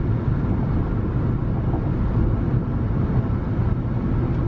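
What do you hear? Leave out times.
A car being driven.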